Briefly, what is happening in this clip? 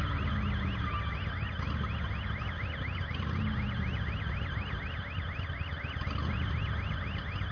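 Motorcycle engines idling in city traffic.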